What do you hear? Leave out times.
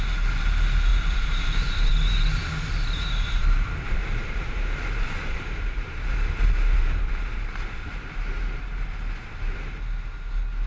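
Wind buffeting the microphone of a GoPro mounted on a moving Honda DN-01 motorcycle, a heavy steady rumble with the bike's engine and road noise underneath.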